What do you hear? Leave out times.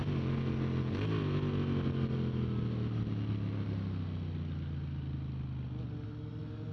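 Moto Guzzi V7's air-cooled V-twin at track speed under onboard wind rush.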